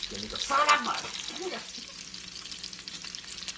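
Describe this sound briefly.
Bacon sizzling and crackling in hot grease in a stainless steel skillet, rendering its fat.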